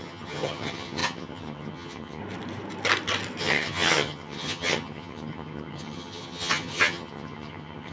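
Plastic packaging rustling and crackling as a taped parcel is unwrapped by hand, in scattered bursts: a cluster about three seconds in and two sharp crackles near the end.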